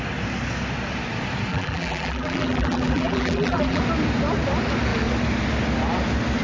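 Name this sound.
siren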